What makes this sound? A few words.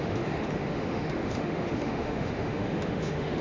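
outdoor ambience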